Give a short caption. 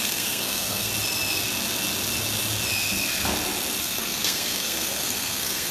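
MIG welding arc on steel: a steady crackling hiss.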